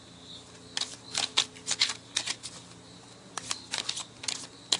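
Tarot cards handled and shuffled by hand: scattered soft clicks and flicks of card on card, starting about a second in and coming in small clusters.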